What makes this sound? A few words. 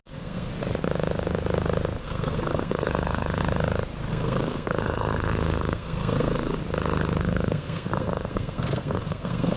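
cat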